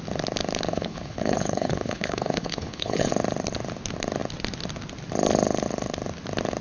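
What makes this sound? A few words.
cat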